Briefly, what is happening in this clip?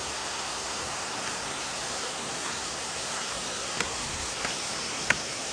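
Steady rushing of a waterfall and its stream, with a few sharp clicks scattered now and then.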